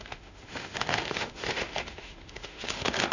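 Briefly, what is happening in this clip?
Brown paper bag crinkling and rustling as it is unfolded and pulled open by hand, in several short crackly bursts.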